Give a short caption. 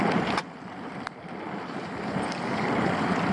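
Choppy waves sloshing and slapping against a freighter canoe's hull, with wind buffeting the microphone; the noise swells and drops back unevenly, with a few sharp clicks.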